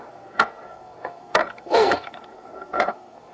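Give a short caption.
Small plastic toy trains being handled and set into clear plastic storage cases: scattered plastic clicks and knocks.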